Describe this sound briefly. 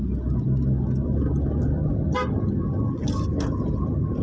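Car running at low speed, its engine and road rumble heard inside the cabin.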